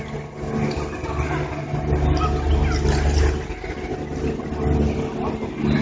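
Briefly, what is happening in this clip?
A distant motor running with a low, steady hum, with wind rumbling on the microphone.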